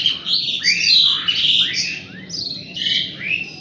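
Several small birds chirping in a dense, continuous chorus of overlapping short chirps and sweeping calls.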